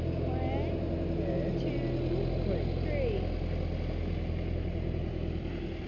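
A vehicle engine idling steadily, a low even hum, with faint voices talking around it. A sharp click comes at the very start.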